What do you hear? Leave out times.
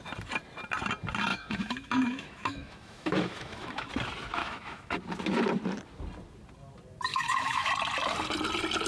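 A faint steady hum.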